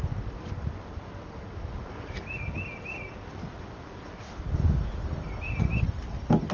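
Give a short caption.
Sharp hollow clicks and knocks of PVC pipe fittings being handled and pushed together.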